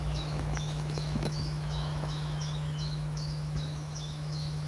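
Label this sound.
bird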